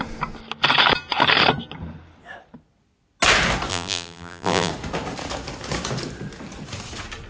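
Feral pigeons' wings clattering in rapid flaps as the birds fly off, among short sharp knocks. The sound cuts out completely for about half a second near the middle, then a loud clatter starts suddenly and fades over about a second, with a second one a little later.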